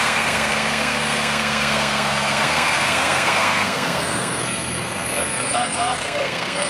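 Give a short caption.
Fire trucks driving past at low speed, their diesel engines running, with engine pitch rising and falling as each one passes and the hiss of air brakes.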